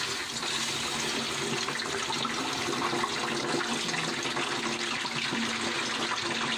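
Whole chicken deep-frying in a pot of hot oil, a steady, dense sizzle with fine crackling, the chicken freshly lowered in over low heat.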